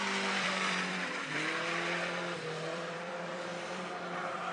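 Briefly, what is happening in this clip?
Nissan 240SX (S14) drift cars sliding through a course, with engines revving up and down repeatedly and tyres squealing and screeching under wheelspin.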